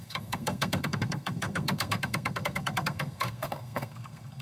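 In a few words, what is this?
clicking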